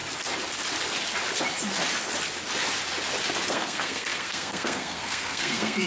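Bible pages being turned and rustling, several short rustles and clicks over a steady room hiss.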